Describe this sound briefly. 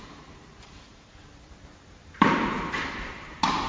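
Tennis ball impacts in an indoor tennis hall.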